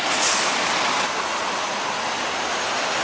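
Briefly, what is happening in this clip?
Scania coach driving past close by on a city street.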